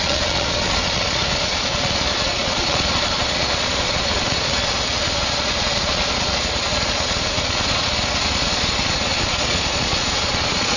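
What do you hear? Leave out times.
Large log band saw running steadily while its blade saws through a teak log, a continuous drone with a steady high whine.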